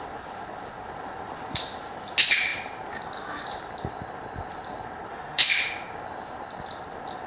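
Dog-training clicker clicked twice, about three seconds apart, each a sharp click-clack marking the dog's trick, over a steady low hum.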